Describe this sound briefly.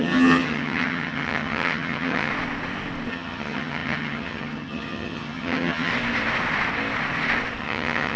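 Yamaha WR250 single-cylinder four-stroke dirt bike engine, heard from the rider's helmet, its revs rising and falling as it is ridden over sand.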